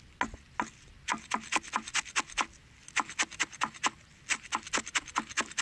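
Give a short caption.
Chef's knife chopping fresh parsley on a wooden cutting board. First a soft rustle of the leaves being gathered with one sharp knock.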